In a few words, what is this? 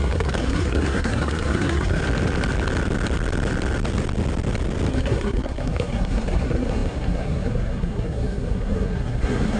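motorcycle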